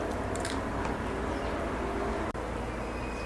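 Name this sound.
ambience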